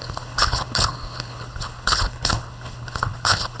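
A tarot deck being shuffled by hand: scattered quick snaps and rustles of card edges against each other, with a few louder snaps.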